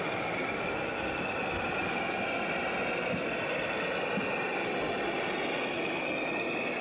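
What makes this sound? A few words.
RC truck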